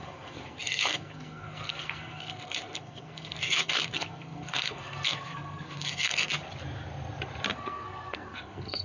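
Fibrous husk of a mature coconut being pried and torn off the nut by hand, in irregular ripping and crunching strokes.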